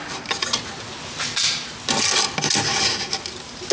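Scattered clicks and scrapes of hand work on a wisteria's root ball and soil, with louder rustling scrapes about one and a half seconds in and again from about two to three seconds in.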